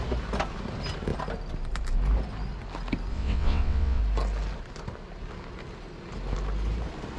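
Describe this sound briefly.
A Jeep crawling over a rocky trail: the engine runs low, swelling and easing with the throttle, while the tyres crunch and knock over rock and gravel.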